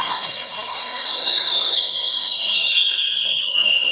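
A burning castillo fireworks tower: a steady fizzing hiss of spinning spark wheels, with two high whistles. The first starts about a third of a second in, the second about two seconds in, and each slowly falls in pitch.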